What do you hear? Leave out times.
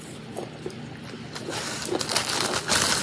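Paper napkin being crumpled in the hands.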